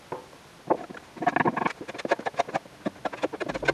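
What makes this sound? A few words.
spray paint can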